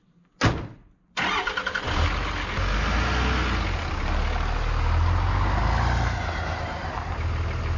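The hood of a 2003 Dodge pickup is slammed shut with one loud metal bang about half a second in. Then a steady, loud vehicle engine noise with a low rumble starts abruptly and keeps going.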